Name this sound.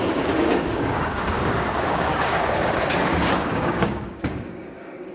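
toy truck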